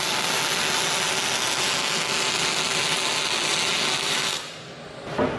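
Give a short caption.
Electric arc welding aluminium onto a rudder stock: the welding arc runs in long stretches.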